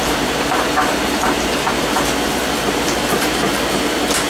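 Screwdriver backing screws out of a metal enlarger lamp housing: a few faint, short metallic clicks over a steady low hum.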